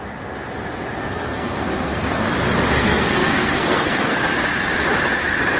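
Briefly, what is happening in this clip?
NS InterCity electric train passing over a level crossing.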